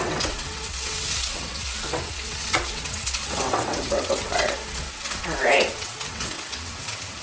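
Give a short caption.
Salmon croquettes frying in olive oil in a nonstick pan, a steady sizzle.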